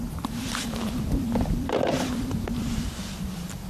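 Ice skimmer scooping slush out of an ice-fishing hole: soft scraping and ticking, with one louder knock about two seconds in. A steady low hum runs underneath.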